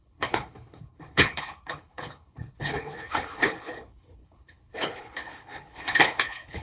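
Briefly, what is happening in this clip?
A stainless steel cooking pot and its metal lid being handled, making a run of sharp clinks and knocks in three clusters.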